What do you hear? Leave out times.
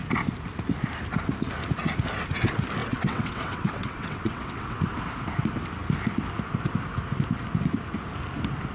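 Horse's hooves thudding on turf as it canters across a grass course, a run of dull hoofbeats that grow fainter and sparser as the horse draws away.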